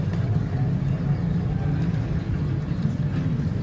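Marinated chicken pieces being pushed onto a thin metal skewer by hand, with a few faint soft clicks of the skewer against the meat and the steel bowl, over a steady low background hum.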